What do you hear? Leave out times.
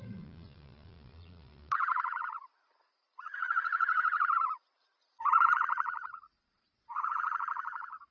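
Ostrich calls: first a low hooting call that rises and falls in pitch.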